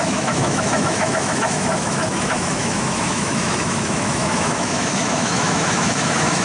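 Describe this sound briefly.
Industrial french-fry washing machine running: a steady rush of churning, spraying water mixed with the hum of the machine as cut potato strips are washed.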